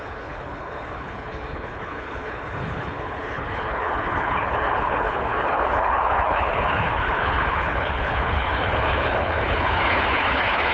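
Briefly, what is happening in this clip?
Boeing 777-300ER's GE90-115B jet engines on landing approach.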